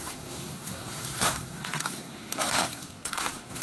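Footsteps crunching over dry weed stalks and building debris: faint, irregular crackling clicks in small clusters.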